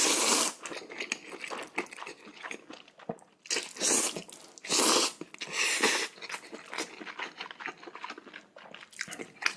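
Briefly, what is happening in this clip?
Close-miked eating of cold spicy noodles.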